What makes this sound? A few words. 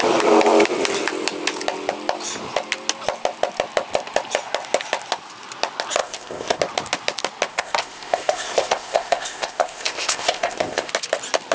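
hammer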